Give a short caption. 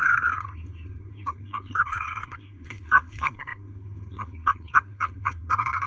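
Ostrich chick calling.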